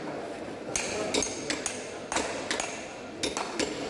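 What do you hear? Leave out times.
Large knife cutting a barracuda into steaks on a wooden chopping block: repeated, irregular knocks and clinks as the blade goes through the fish and strikes the block.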